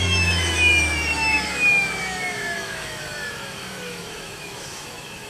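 NutriMill Classic electric grain mill spinning down after being switched off, like a rocket ship powering off: a whine that slides steadily lower in pitch and fades. A low hum under it dies out about two seconds in.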